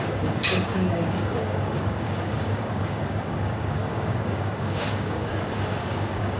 WM Vicars & Son, West Street, Reading, UK - Buying a rabbit
WM Vicars & Son, on West Street was the only butchers’ shop in Reading where you could buy game. I think it closed in 2014 so this is now an extinct sound. Buying meat there and witnessing the ruby red blood droplets in the sawdust underneath the hanging deers and pheasants was a more visceral experience than buying a polystyrene tub with anonymous lumps of flesh in it, wrapped in clingfilm, from the supermarket. I bought rabbit often as it is a lean meat which is guaranteed to have had a great, wild life; we have a surplus of wild rabbits running about the countryside; and it is cheap. The sound of the butcher deftly jointing the rabbit was a necessary part of my eating it, and whatever meat I eat in my life, somewhere someone has cut it up. Like so many small and local businesses, the butcher was unable to keep going in Reading and to compete with the prices set by the supermarkets for produce.